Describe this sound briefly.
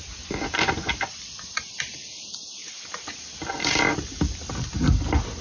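Irregular clicks, taps and light metallic clinks of a Dremel flex shaft's cable and fittings being handled and fitted back together by hand.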